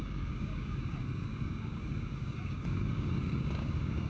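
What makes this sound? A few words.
motorcycle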